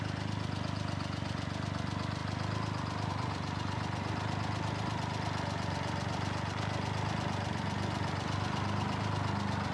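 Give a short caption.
Can-Am Ryker Rally 900's Rotax 900 ACE three-cylinder engine idling steadily through its stock exhaust.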